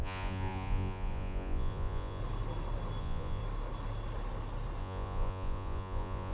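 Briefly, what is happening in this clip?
City street traffic: a steady low rumble of passing vehicles.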